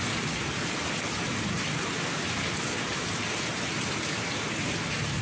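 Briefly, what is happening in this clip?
Steady rain with low rumbles of thunder.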